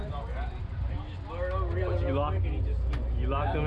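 Steady low drone of a sportfishing boat underway at sea, with men's voices talking over it and a single sharp click about three seconds in.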